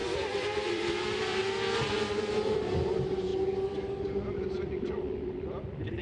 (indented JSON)
{
  "title": "Silverstone Circuit, Towcester, United Kingdom - British Superbikes 2000 ... race two ...",
  "date": "2000-07-02 15:30:00",
  "description": "British Superbikes 2000 ... race two ... one point stereo mic to minidisk ...",
  "latitude": "52.07",
  "longitude": "-1.02",
  "altitude": "152",
  "timezone": "Europe/London"
}